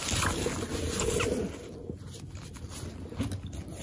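Soft rustling and small ticks of a diaper bag's fabric lining and pockets being handled, growing quieter after about two seconds.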